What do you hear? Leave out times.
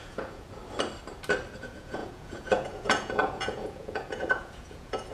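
Steel parts of a Ford C4 automatic transmission clinking and clicking as the sprag (one-way roller clutch) and its bushing are worked into the case and turned to line up. It is an irregular string of sharp metal clicks, some ringing briefly.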